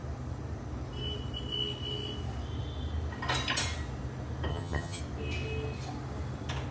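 Kitchen bowls and utensils clinking and knocking as they are handled on a counter: two sharp knocks about three and a half seconds in, lighter taps after, and a short high squeak earlier on.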